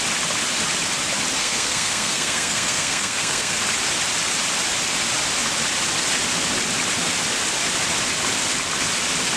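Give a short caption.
Steady heavy rain during a thunderstorm.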